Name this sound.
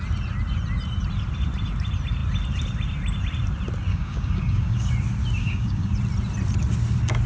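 rooster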